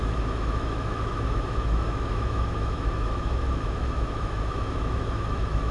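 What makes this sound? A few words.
airplane engine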